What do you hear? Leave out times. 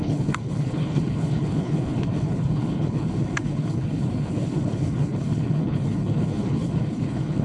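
Steady low cabin noise of an airliner in flight, the constant rumble of engines and airflow heard from a window seat.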